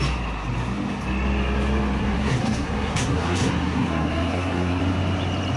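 A fuel tanker truck's engine running with a steady low rumble as the truck drives over a muddy dirt road. A few sharp knocks sound in the middle.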